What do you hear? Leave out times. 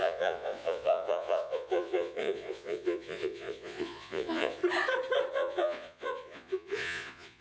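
Shiba Inu panting while it plays with a fish toy.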